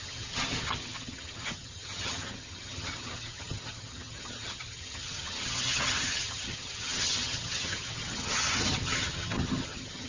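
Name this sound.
sponge squeezing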